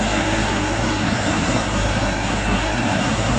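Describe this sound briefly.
LS compact tractor's diesel engine running steadily while the loader grapple works among logs.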